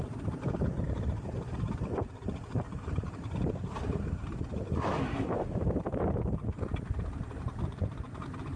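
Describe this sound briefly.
Mercury-built Mariner outboard motor running as the boat moves across the water, with wind buffeting the microphone.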